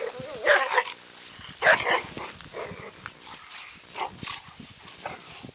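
Two kuvasz dogs playing rough, yipping and barking at each other, with two loud harsh barks about a half and one and a half seconds in, then shorter scattered noises.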